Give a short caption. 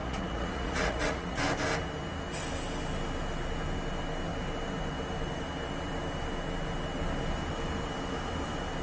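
New York City subway train standing at an elevated station.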